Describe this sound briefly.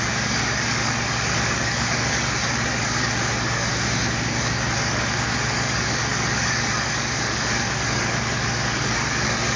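Fire engine's diesel engine running steadily with a constant low hum.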